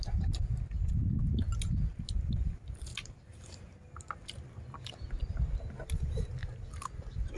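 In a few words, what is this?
chewing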